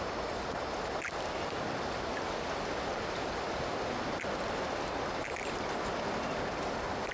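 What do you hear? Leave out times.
Trout splashing as they take feed at the pond surface.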